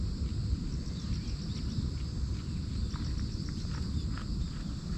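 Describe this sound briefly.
Tokara goats chewing their cud: irregular clicks and grinding of the teeth as they ruminate, over a low steady rumble.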